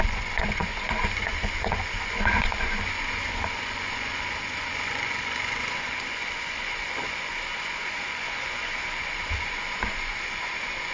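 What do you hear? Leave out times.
Steady rush of river rapids.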